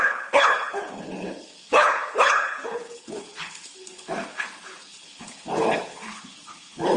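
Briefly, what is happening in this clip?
Dog barking repeatedly at a small HexBug vibrating robot toy, the barks coming in pairs and clusters with short gaps between them.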